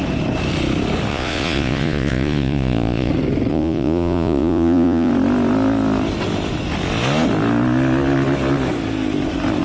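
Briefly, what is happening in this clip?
Yamaha YFZ450R quad's single-cylinder four-stroke engine being ridden hard, its pitch rising and falling over and over as the throttle is opened and closed and the gears change.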